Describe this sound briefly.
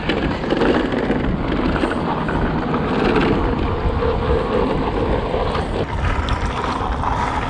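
Electric motor and gear drive of a budget RC crawler truck running as it drives and climbs, with water running.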